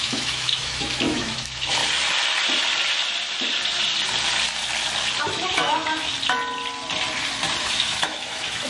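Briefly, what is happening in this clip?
Sliced jengkol (dogfruit) frying in hot oil in a wok: a steady, loud sizzle.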